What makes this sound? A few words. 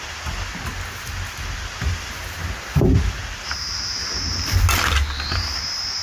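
hoe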